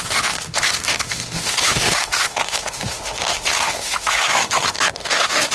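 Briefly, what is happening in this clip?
Irregular rustling, clicking and scraping as a person walks through snow and rummages for gear in the back of a van.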